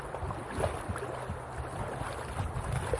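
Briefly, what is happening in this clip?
River water rushing and splashing against the bow of a tandem inflatable kayak as it runs through choppy water, with wind rumbling on the microphone.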